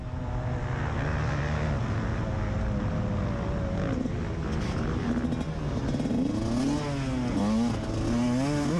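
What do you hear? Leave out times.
Two-stroke engine of a 2014 TM 125 MX motocross bike being ridden hard, its pitch climbing sharply through each gear and dropping back many times as the rider accelerates, shifts and backs off for turns, heard from the rider's helmet camera.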